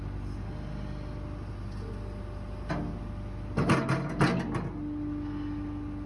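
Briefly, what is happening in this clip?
2004 JCB Robot 170 skid steer loader's diesel engine running steadily while the loader arm raises and lowers the bucket.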